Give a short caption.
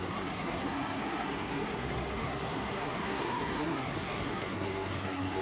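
Hino Ranger truck's diesel engine running steadily as it passes close by.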